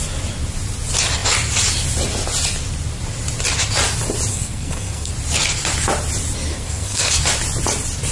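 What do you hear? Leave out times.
Pages of a large hardcover comic album being turned one after another.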